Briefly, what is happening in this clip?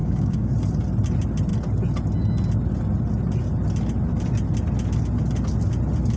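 MAN diesel truck engine running steadily under way, heard from inside the cab as a loud low drone.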